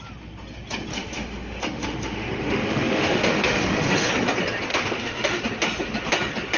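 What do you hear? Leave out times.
GMCU-15 diesel-electric locomotive drawing a slow goods train past at close range.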